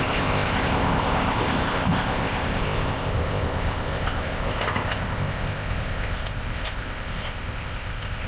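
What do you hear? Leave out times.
A John Deere tractor's diesel engine runs steadily as it pulls a trolley through crop stubble.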